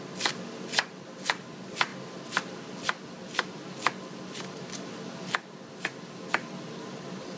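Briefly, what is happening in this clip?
A large kitchen knife chopping celery and carrots on a plastic cutting board.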